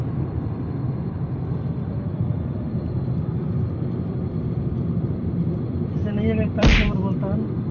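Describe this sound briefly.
Steady low rumble of a moving car heard from inside the cabin, engine and tyre noise.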